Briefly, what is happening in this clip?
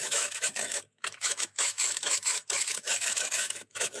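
Thick freezer frost being scraped off the inside wall.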